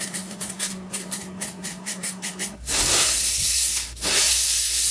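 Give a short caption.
Paint spraying onto a hanging sheet-metal grinder part: quick short hissing bursts.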